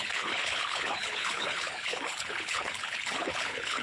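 Floodwater splashing and trickling in many small, irregular splashes.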